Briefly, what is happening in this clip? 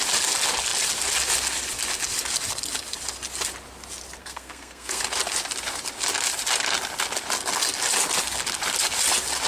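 Paper being torn and crumpled by hand, in irregular rustling bursts.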